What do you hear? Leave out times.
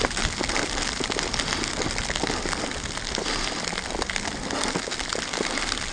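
Footsteps crunching in snow under a light, steady patter of falling snow: a dense run of small irregular crackles over a soft hiss.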